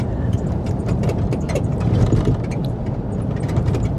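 Road noise inside the cab of a moving pickup truck: a steady low rumble with scattered light clicks and rattles.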